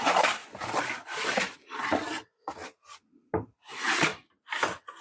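Small hand plane making short, quick strokes across a thin resawn board to flatten it, each pass a rasping shave of wood, about ten strokes of uneven length.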